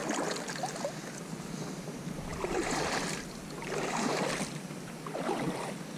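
Kayak paddle strokes in the water: a splashy swish about four times, a second or more apart.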